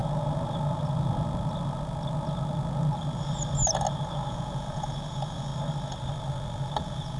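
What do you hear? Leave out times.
Blue tits moving in and at a wooden nest box.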